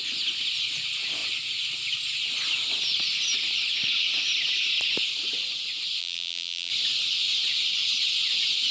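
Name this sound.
chicks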